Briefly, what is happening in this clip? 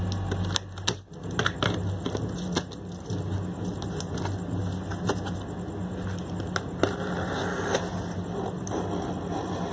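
Sealed cardboard carton being cut and opened by hand: irregular scratchy clicks and crinkling of packing tape and cardboard.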